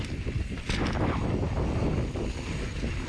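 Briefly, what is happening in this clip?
Mountain bike rolling fast down a dirt trail: tyres running over packed dirt, and the bike rattling and knocking over bumps, with wind rumbling on the microphone.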